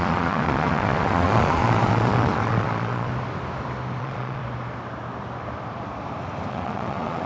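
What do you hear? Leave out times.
Road traffic.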